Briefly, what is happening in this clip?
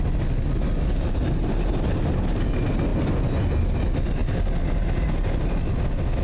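Freight cars of a CSX mixed freight train, open-top hoppers and gondolas, rolling past close by: steel wheels running on the rails, loud and steady.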